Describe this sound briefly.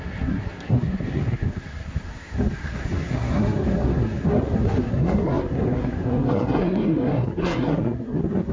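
Wind buffeting the camera microphone on an exposed hilltop.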